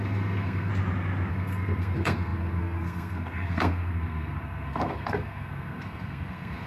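Car hood being opened: a sharp click of the latch about two seconds in, a louder metallic clack as the hood is lifted about a second and a half later, then two lighter clacks. A steady low hum underneath stops about four seconds in.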